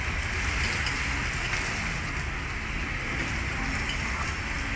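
Steady ferry-port ambience: a low engine rumble under an even hiss, with no distinct events.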